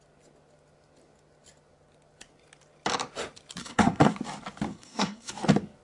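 Hand work on a freshly 3D-printed plastic gear as its hole is test-fitted: a quick run of loud scraping and clicking strokes that starts about halfway through and stops about three seconds later.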